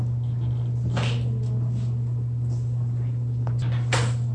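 Steady low electrical hum, with a few brief rustling or scuffing noises about a second in and again near the end.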